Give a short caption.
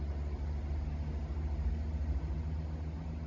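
Diesel train at the platform.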